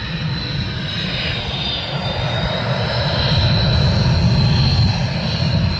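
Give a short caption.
Spirit of Australia 2 jet hydroplane's turbojet engine running at speed: a steady high whine over a deep rumble.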